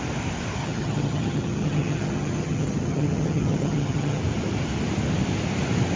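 Waves washing onto a rocky shore, with wind buffeting the microphone in a steady low rumble.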